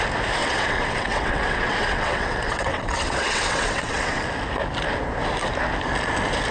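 Footsteps and movement through deep dry fallen leaves, a steady crunching rustle with a few sharp clicks in the middle.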